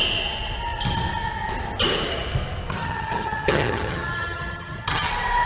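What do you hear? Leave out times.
Squash rally: sharp smacks of the racket on the ball and the ball off the court walls and wooden floor, about eight at irregular intervals, with rubber-soled shoes squeaking on the floorboards between them.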